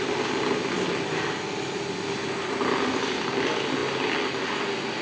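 Motor-driven vaagai-wood chekku (traditional rotary oil mill) running steadily as it grinds dried copra for coconut oil: a continuous mechanical drone. The sound drops out abruptly for a moment near the end.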